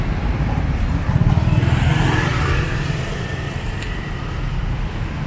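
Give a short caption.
Slow city-street traffic.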